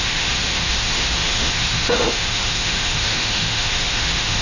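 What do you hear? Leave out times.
Chicken wings sizzling in hot oil in a non-stick frying pan with ginger slices and shallots: a steady frying hiss, with a few short sharp clicks scattered through it.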